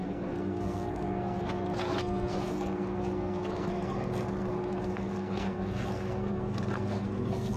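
Small boat motor running steadily at a constant pitch, with water splashing against the hull as the boat moves over choppy sea.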